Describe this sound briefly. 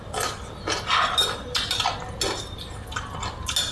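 Metal spoon and fork clinking and scraping against a plate while scooping food, in irregular clatters.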